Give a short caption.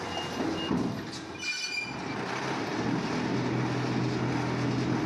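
Automatic concrete block-making machine running through its cycle.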